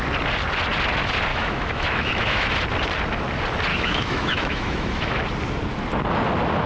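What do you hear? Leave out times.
Heavy wind buffeting on the microphone of a motorcycle ridden at speed: a loud, steady rush.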